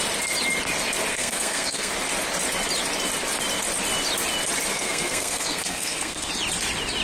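Light, steady rain falling on garden foliage, with birds calling faintly now and then in short whistled notes and brief chirps.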